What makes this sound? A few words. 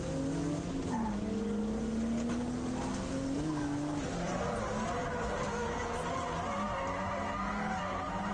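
car engine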